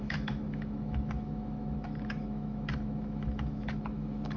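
Computer keyboard keys and mouse buttons clicking, about a dozen short taps spread unevenly, the sharpest about a third of a second in, over a steady low electrical hum.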